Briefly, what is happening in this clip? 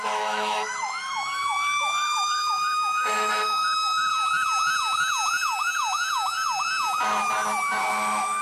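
Fire truck sirens sounding.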